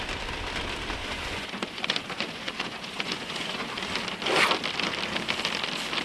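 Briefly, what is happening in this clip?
Heavy rain pattering steadily on the shelter's roof.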